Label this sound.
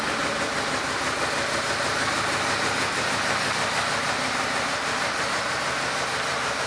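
motorcycle engine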